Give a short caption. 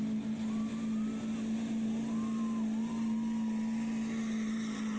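2011 Duramax LML 6.6-litre V8 turbo-diesel pickup pulling a weight-transfer sled at full throttle.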